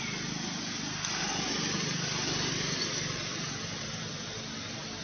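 A motor vehicle's engine drone with road noise, growing louder about one and a half seconds in and then easing off.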